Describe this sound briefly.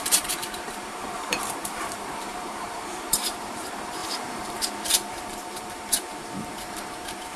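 A metal spoon and a plastic spoon clicking and scraping against each other and on paper cupcake liners as sticky coconut macaroon mixture is scooped and pressed into a muffin tin.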